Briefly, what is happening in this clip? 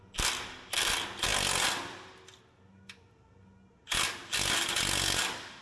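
Impact wrench hammering in about four spells of short, loud bursts on a seized, rusted track roller nut on a crawler dozer, run briefly in reverse and back the other way to try to break it loose.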